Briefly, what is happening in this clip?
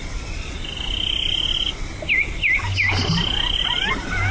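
Riverside chorus of frogs and birds.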